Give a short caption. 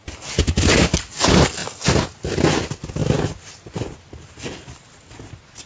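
Boots crunching through snow.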